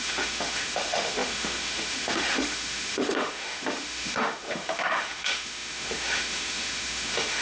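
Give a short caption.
Kitchen food preparation: a knife knocking on a cutting board as vegetables are cut, and plastic food containers and lids being handled and set down, in irregular clusters of knocks over a steady hiss.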